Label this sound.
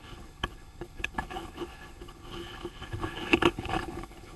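handling noise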